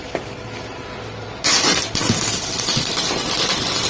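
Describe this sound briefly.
Stick (arc) welding with a 230 A inverter welder.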